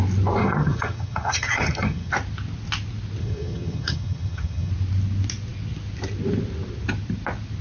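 Hands handling a raw egg and broken eggshell against a plastic snap trap: scattered small clicks, taps and crackles, with one sharper click about one and a half seconds in, over a steady low hum.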